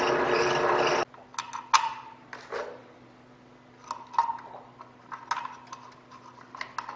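Milling machine running steadily, cutting off abruptly about a second in. Then a scatter of light metallic clinks and taps as small steel tools and parts are set down and moved on a steel machine vise, over a faint steady hum.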